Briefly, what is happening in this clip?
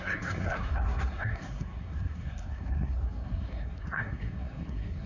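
A horse's hooves thudding on grass turf, with indistinct talk from people nearby. A steady low rumble runs underneath.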